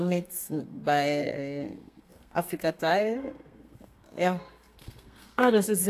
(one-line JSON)
{"title": "Office of AfricanTide Union, Dortmund - zwischen den Kulturen...", "date": "2018-02-10 11:30:00", "description": "... Raisa interviews Marie… they get talking about the education of children. How to turn the difficulty of life between two cultures in to an advantage…?!", "latitude": "51.52", "longitude": "7.47", "altitude": "83", "timezone": "Europe/Berlin"}